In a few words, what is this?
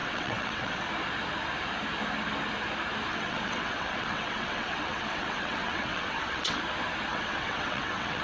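room noise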